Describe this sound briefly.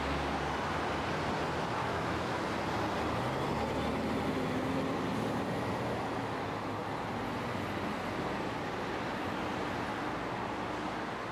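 Road traffic and vehicle engine noise.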